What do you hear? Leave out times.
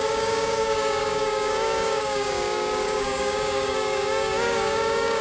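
QAV250 quadcopter's four 2204 2300Kv brushless motors spinning 5x3 propellers, heard from the camera on the quad.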